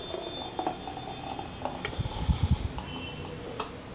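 A thick smoothie being poured slowly from a steel blender jar into a glass, faint, with a few soft low thuds about halfway through.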